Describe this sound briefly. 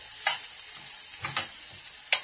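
A spoon stirring minced garlic in oil in a stainless steel frying pan: irregular taps and scrapes against the pan over a faint sizzle.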